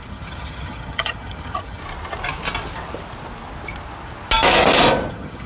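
Metal grilling spatula and tongs: a few faint clinks as the chicken goes onto the platter, then a loud metal clatter lasting about half a second, a little after four seconds in.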